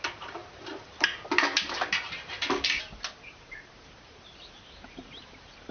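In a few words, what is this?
fuel cap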